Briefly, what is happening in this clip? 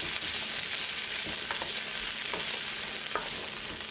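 Chopped vegetables (peppers, beans, okra, onion) sizzling in a hot wok as they are stir-fried, a wooden spatula clicking and scraping against the pan many times.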